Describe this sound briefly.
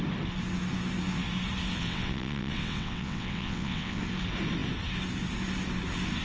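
Jet ski engine running flat out at a steady high throttle, one constant drone, with wind rushing over the microphone and water spray hissing as the hull skims across the water.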